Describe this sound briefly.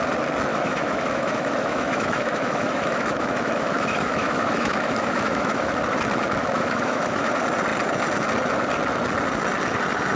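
Loud, steady rushing of wind and tyre noise on a fast ride down a steep asphalt street, with wheels rolling hard on the pavement.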